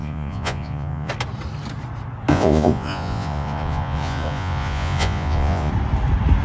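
A plastic motor-oil jug set down on a plastic engine cover with a quick double knock about two and a half seconds in, over a low steady background hum, with a few faint clicks before it.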